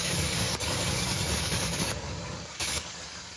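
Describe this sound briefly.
Supercharged, nitromethane-burning V8 of a Top Fuel dragster running during a pit warm-up: a loud, rough engine sound whose loudness surges and drops back several times.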